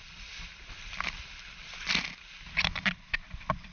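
Wind buffeting the action camera's microphone over a kiteboard skimming choppy water, with the hiss of spray and several sharp splashes of water in the second half.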